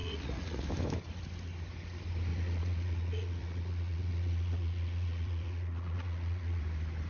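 Car interior noise while driving: a steady low rumble of engine and road, with a brief rustle about half a second in.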